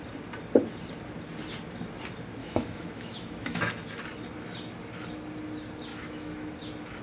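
A 5 1/4" floppy disk drive burning inside a running microwave oven: a stream of small crackles and several sharp pops over a low steady hum. The loudest pop comes about half a second in, with others about two and a half and three and a half seconds in.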